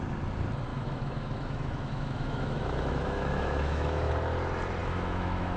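Motorcycle engine running while riding on the road, with steady road noise. From about one and a half seconds in, the engine note rises as it speeds up.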